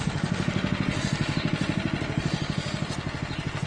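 Small go-kart engine idling with an even, rapid putter, growing a little fainter toward the end.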